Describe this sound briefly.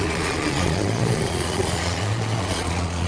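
Jaguar E-Type's straight-six engine running as the car drives past at low speed.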